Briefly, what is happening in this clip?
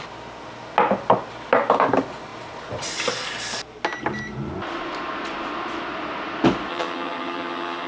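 A kitchen knife cracking through a Dungeness crab's shell on a wooden cutting board, in a series of sharp cracks and clicks.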